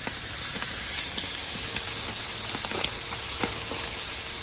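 Chicken searing on a hot charcoal grill grate: a steady sizzle with scattered sharp crackles and pops.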